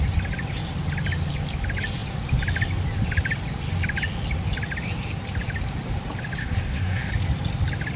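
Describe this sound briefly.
Birds chirping.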